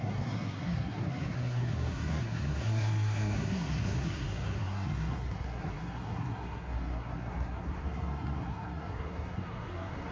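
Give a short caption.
City road traffic.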